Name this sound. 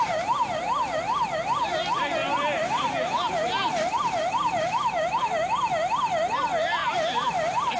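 siren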